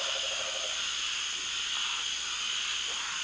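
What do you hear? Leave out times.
Amazon rainforest evening chorus: a steady shrill hum of insects and frogs.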